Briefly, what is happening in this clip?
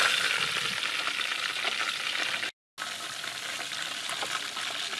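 Whole tilapia deep-frying in hot oil.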